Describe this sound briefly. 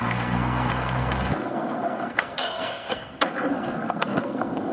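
Skateboard wheels rolling over rough asphalt, broken several times by sharp clacks of the board popping and landing.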